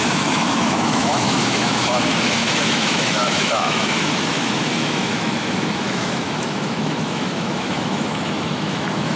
Muhlenberg College outside CA, West Chew Street, Allentown, PA, USA - Bell tower at 2 pm
recording of the 2 pm bells taken from across the street right outside the center for the arts on a cold and rainy day